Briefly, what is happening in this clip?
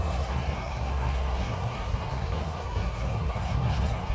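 Diesel freight locomotive approaching, its engine's low rumble and the noise of the train growing steadily louder.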